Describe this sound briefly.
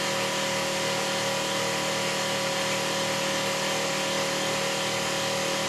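Reef Vacuum RV-20's electric water pump running steadily, circulating the siphoned tank water through its filter sock: an even hum with a steady hiss that does not change.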